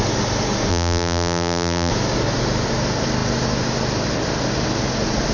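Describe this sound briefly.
Steady rushing hiss of river rapids, with a faint low hum underneath.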